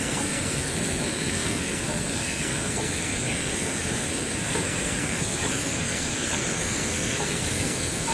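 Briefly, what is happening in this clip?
Outdoor ambience.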